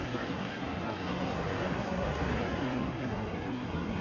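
Steady engine and traffic noise, with a low engine drone that grows stronger about two and a half seconds in.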